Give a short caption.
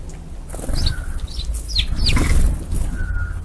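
Wild birds calling in open country.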